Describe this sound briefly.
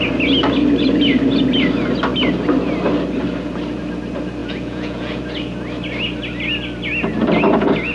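Birds chirping in quick, repeated calls over a steady low hum.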